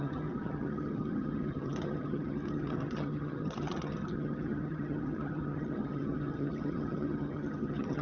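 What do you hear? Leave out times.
Kubota KX91-3 mini excavator's diesel engine running steadily under hydraulic load as its grapple works, heard from the operator's seat, with occasional short knocks of rubberwood logs being gripped and moved.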